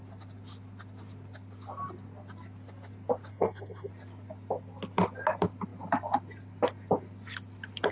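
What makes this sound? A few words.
pencil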